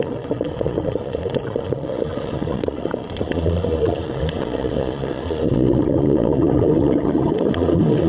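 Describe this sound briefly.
Underwater ambience picked up by a camera in a housing.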